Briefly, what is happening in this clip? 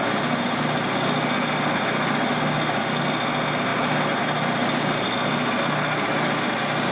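Shopsmith motor running at a steady speed, turning a long stainless rod while it is polished with a rag: a constant hum with a steady high whine.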